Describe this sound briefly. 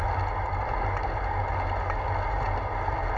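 Steady rush of wind and road rumble picked up by a handlebar-mounted GoPro Hero 4 on a bicycle riding along a wet road.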